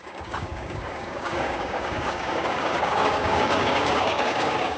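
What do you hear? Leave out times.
Loaded engine hoist rolling on its steel casters over concrete and pavement, a steady rattling rumble.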